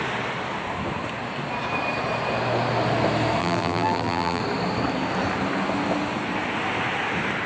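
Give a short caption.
Electric tram pulling away from a platform stop.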